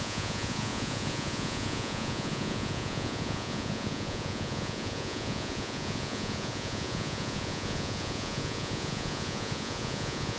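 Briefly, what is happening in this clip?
Steady rush of a waterfall.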